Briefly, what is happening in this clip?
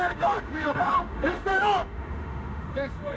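Men's voices talking in short, indistinct phrases, over a steady low rumble of street traffic.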